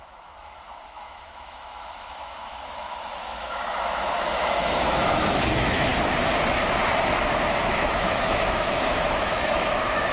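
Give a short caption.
Mark 3 passenger train, led by its driving van trailer, running through the station at speed.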